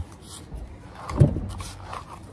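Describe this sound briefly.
Soft swishes and small clicks of a grooming brush worked through a husky puppy's fur.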